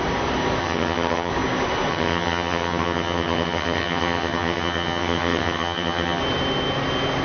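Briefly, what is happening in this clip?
JR East E721-500 series electric train running between stations: a steady rumble of wheels on rail, with faint thin whines from the Mitsubishi IGBT-VVVF traction equipment that drift slowly in pitch.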